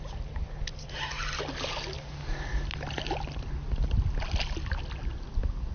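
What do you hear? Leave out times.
Wind buffeting the microphone as a steady low rumble, with scattered small clicks and scrapes of handled fishing gear.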